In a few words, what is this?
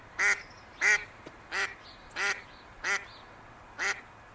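duck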